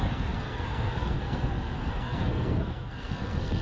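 Wind rushing over an action camera's microphone on a moving road bike, a steady noise with road and tyre noise beneath it; it eases briefly about three seconds in.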